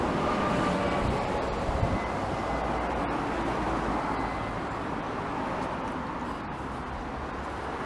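Steady rumble and hiss of passing road traffic, with a light knock about one and a half seconds in.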